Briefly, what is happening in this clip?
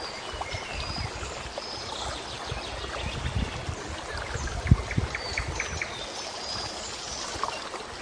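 Garden ambience: a steady water-like rush with songbirds chirping throughout and a few light knocks.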